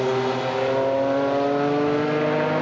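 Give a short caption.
Porsche 996 GT3 RS and RSR race cars' 3.6-litre flat-six engines at high revs, heard over several passes. The pitch climbs, drops at each gearshift and climbs again, and falls in steps as the cars downshift for corners.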